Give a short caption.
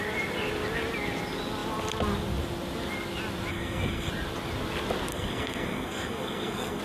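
Honeybees humming steadily from an open hive as its frames are worked.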